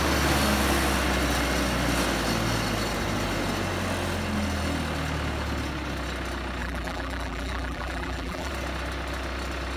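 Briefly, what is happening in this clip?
Morbark D76 stump grinder's engine running steadily at high speed.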